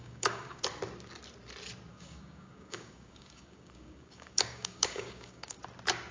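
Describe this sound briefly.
Slime being squeezed, folded and stretched by hand, giving runs of sharp, wet clicks and pops, with quieter stretches between the runs.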